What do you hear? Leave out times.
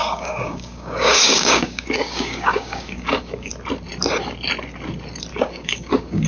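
Close-miked chewing of toasted bread crust: soft crunches and wet mouth clicks.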